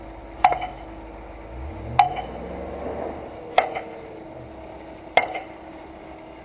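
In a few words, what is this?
SUV engine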